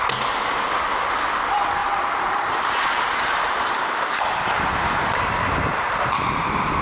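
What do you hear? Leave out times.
Ice hockey play on the rink: a steady scrape and hiss of skate blades on the ice, broken by frequent sharp clicks and clacks of sticks and puck.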